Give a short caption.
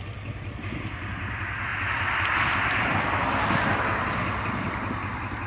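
Pickup truck engine idling with a steady low rumble.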